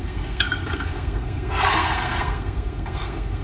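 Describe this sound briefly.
Cookware being moved on a kitchen counter.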